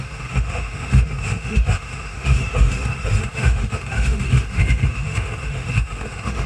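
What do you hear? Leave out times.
Car stereo tuned to a distant FM station on 89.5 MHz, the weak signal coming through as a steady hiss of static with faint programme audio underneath.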